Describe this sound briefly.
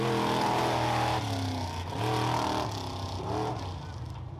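Modified pickup truck's engine revving hard and repeatedly, its pitch climbing and dropping back several times as the driver opens the throttle and lets off while racing over a rough dirt course.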